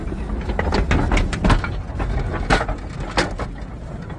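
Coal-mine car rattling and knocking as a rope hauls it up the inclined shaft: a steady low rumble with irregular sharp knocks, the loudest about two and three-quarter seconds in.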